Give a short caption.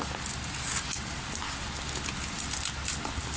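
Plastic shrink-wrap being peeled off a CD album, with irregular crinkles, crackles and small ticks over a faint low hum.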